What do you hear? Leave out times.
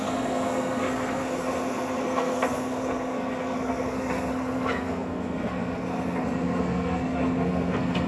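Heavy road-paving machinery engine running steadily nearby: a constant drone over broad noise.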